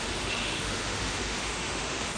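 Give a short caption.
Steady rushing of water, even and without distinct events.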